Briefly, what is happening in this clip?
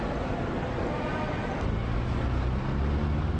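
Road traffic and car noise in slow, dense city traffic, with voices mixed in.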